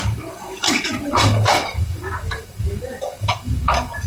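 A few faint, irregular clicks and taps, the sharpest one a little before the middle, over a faint low rumble.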